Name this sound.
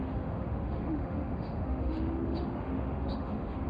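bird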